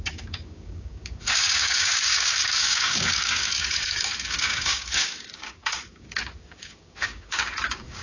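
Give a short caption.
Light clicks and taps of a diecast metal toy police SUV being handled, its small doors and parts snapping open and shut.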